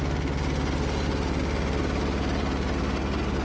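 Small ride-on garden tractor engine running steadily under way, pulling a loaded trailer.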